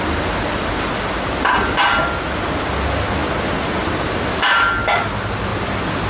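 Two pairs of sharp metallic clinks, about three seconds apart, each with a brief ring, as metal tools or parts knock together over a steady hiss of background noise.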